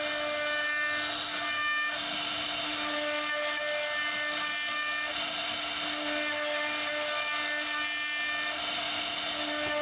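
CNC router spindle running with its bit carving into a wooden panel: a steady whine with higher tones that come and go as the cut changes, over a constant hiss of cutting.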